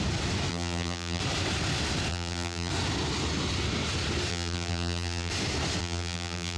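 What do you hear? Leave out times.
Freight cars of a CSX train rolling past, a steady rumble of steel wheels on rail.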